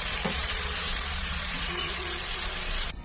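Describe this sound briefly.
Chunks of eel frying in hot oil with garlic and ginger in a wok: a steady sizzling hiss, with a few light scrapes of a metal ladle stirring them.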